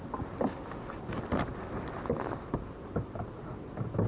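Irregular light knocks and clicks of gear and handling on a plastic fishing kayak. One louder knock comes about one and a half seconds in, and two come close together near the end.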